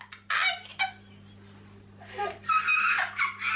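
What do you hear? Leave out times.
Uncontrollable, high-pitched shrieking laughter from young women.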